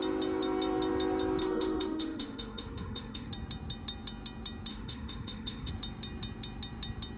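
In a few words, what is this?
train horn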